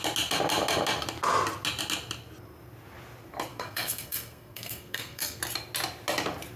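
Plastic mini food chopper being opened after blending, its lid and blade unit lifted out: a string of sharp clicks, knocks and taps in two spells with a short lull between.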